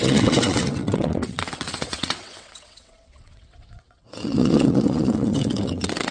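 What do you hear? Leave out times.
A run of glass bottles crashing and shattering and of liquid-filled balloons bursting with a splash on paving tiles.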